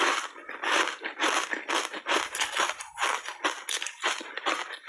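Close-miked crunching of foam reshape ice coated in matcha powder, bitten and chewed in a rapid string of crisp crunches, about three to four a second.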